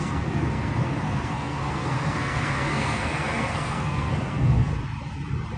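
A car driving slowly, heard from inside the cabin: a steady low engine and road rumble with tyre hiss that swells in the middle. There is a brief louder bump about four and a half seconds in, after which the hiss fades.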